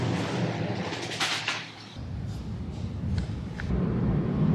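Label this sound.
ambience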